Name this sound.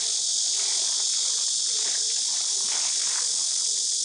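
cicadas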